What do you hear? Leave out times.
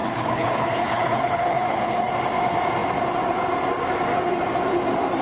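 Inside a Kawasaki C151 metro carriage running through a tunnel: a loud, even rumble of the train under way with a steady whine running through it.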